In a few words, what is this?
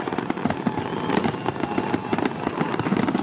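fireworks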